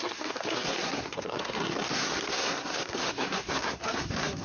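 A bag of livestock feed being poured into a 55-gallon drum: a steady rush of feed with many fine clicks as it falls in.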